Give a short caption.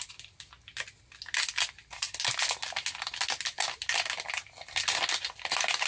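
Plastic anti-static bags crinkling and rustling as they are handled and opened, in two long spells with a short lull between them.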